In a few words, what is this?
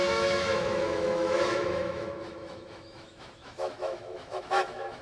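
train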